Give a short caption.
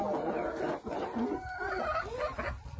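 Flock of Cochin chickens clucking.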